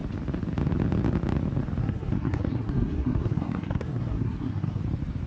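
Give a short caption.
Titan IVB rocket climbing on its two strap-on solid rocket motors: a steady, deep roar with a faint crackle running through it.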